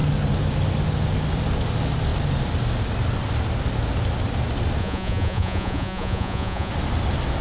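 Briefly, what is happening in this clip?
A steady low mechanical hum over an even hiss, like a running vehicle.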